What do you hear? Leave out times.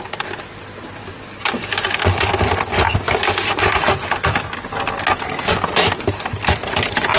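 Sanyo PLC-SE20A projector's plastic case being worked apart by hand: scattered clicks and knocks.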